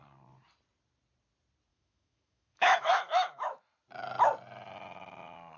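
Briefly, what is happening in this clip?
A dog barking in quick runs of three or four barks.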